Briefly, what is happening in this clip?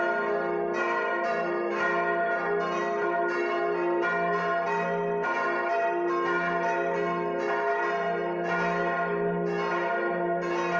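Full peal of four swinging church bells, tuned D-flat, B-flat, A-flat and F from smallest to largest, their strokes overlapping in a dense, unbroken jangle over the deep hum of the largest bell.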